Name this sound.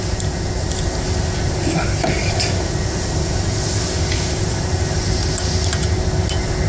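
hammer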